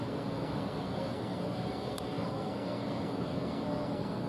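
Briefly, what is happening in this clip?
Steady low rumble and hum of a docked cruise ship's machinery running.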